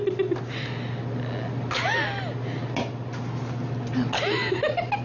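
A woman coughing, gasping and sputtering, her mouth burning from hot cinnamon candy. There is a rapid run of short stuttering bursts at the start, a brief wavering vocal cry about two seconds in, and another cluster of sputters and vocal sounds near the end, over a steady low hum.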